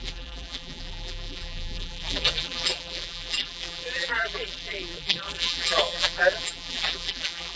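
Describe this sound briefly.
Inside a 4WD driving slowly over a rough dirt fire trail: a steady low engine drone under a constant run of rattles, clicks and knocks as the vehicle bumps along.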